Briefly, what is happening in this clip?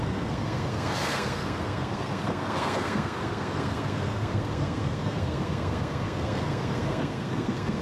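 Road noise inside a moving car on a wet road: steady tyre and engine noise, with a few brief whooshes.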